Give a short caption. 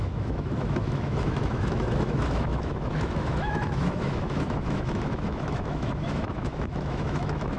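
Wooden roller coaster train rolling along its wooden track, a steady rumble and rattle of wheels on the rails.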